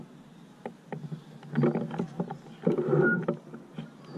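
Futsal pitch sound: players' voices calling out across the pitch in short bursts about two and three seconds in, with scattered sharp clicks and knocks.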